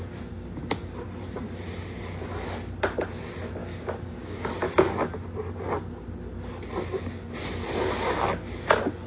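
Kittens scampering after plastic toys on a laminate floor: scattered scrapes, skitters and a few sharp clicks of paws and toys, over a steady low hum.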